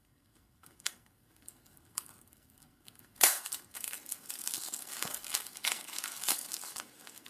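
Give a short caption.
Thin plastic shrink-wrap being torn off a Blu-ray case, crinkling and crackling.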